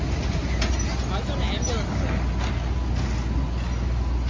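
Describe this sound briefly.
City street traffic noise: a steady low rumble of passing vehicles.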